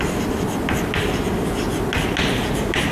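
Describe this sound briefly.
Chalk writing on a chalkboard: faint, irregular short taps and scratches as letters are written in quick strokes.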